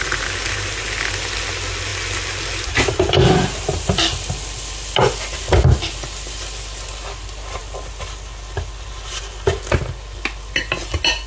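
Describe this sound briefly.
Kitchen handling sounds.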